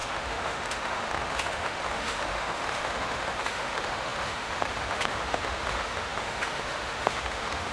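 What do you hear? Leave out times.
Heavy rain falling steadily and pattering on an umbrella held overhead.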